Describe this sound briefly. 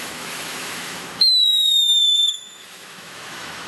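Black Cat Cuckoo/Killer Bees fountain firework.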